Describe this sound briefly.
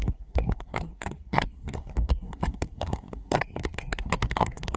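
A pink mascara-wand brush brushed and scratched rapidly over the mesh grilles of two microphones, close up, giving dense crackling scratches over a deep rumble.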